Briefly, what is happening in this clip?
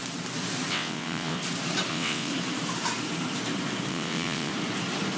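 Steady low roar of a restaurant gas wok burner and kitchen exhaust, with scattered clinks of a metal ladle and strainer against the wok.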